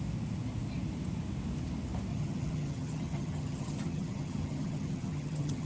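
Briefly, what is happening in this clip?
Steady low rumble inside a jet airliner's cabin as the aircraft taxis slowly, with a few faint clicks scattered through it.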